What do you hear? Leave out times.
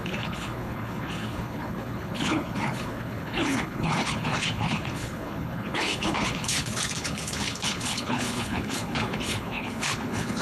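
Several knocks and rustles.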